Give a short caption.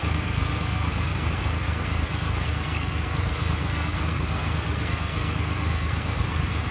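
A steady low engine rumble with a few short knocks.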